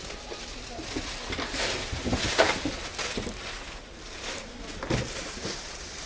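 Shop background noise: a faint murmur of distant voices with a few short knocks or rustles from handling. The loudest knocks come about two and a half seconds in and again just after five seconds.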